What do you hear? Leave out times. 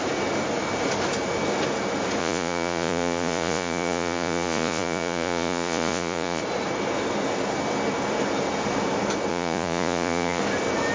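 Packaging machine running with a steady mechanical hum and rush.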